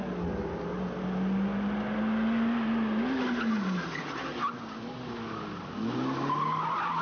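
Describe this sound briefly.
Toyota MR2 (AW11) driven hard through a gymkhana cone course: its engine revs rise and fall again and again as it accelerates between cones and brakes, with tyre squeal in several stretches through the turns.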